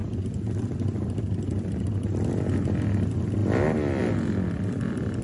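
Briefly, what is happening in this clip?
Several modified motorcycles with aftermarket exhausts idling together, with engines being revved again and again, each rev rising and falling in pitch over the steady idle.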